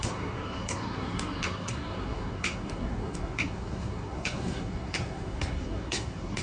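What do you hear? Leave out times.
Irregular sharp clicks, a dozen or more, over a steady outdoor city background hum.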